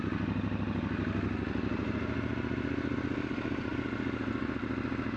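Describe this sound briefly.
Triumph Scrambler 1200 XC's parallel-twin engine running at low city speeds, heard from the rider's seat: idling and light throttle.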